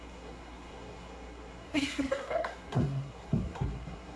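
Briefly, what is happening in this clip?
Steady low room hum.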